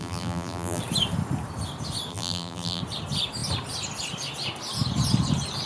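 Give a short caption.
Small birds chirping.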